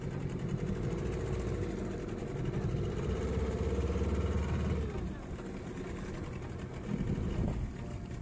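Small fishing boat's outboard motor running at low speed, steady at first, then a little stronger and higher from about two and a half seconds in before dropping away about halfway through. A brief louder knock comes near the end.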